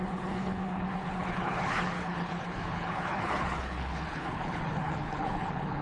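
Steady low drone of a Ford 6.0 Powerstroke V8 turbo-diesel with a straight-piped exhaust, heard inside the cab of a 2006 F-250 cruising on the highway, mixed with tyre and road noise.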